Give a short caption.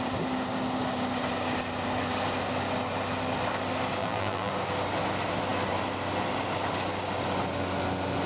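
Galotrax tracked forestry mulcher working: its diesel engine running steadily under load, with a low steady drone, while the front rotor head grinds brush and stumps into the soil with a dense, even mechanical noise.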